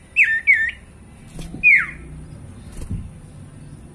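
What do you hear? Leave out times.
Caged sirtu (an iora) calling in short whistled notes that fall in pitch.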